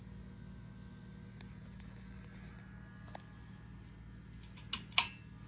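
SMC DC42 ceiling fan running with a steady motor hum. About four and a half seconds in, two sharp clicks a fraction of a second apart stand out over it.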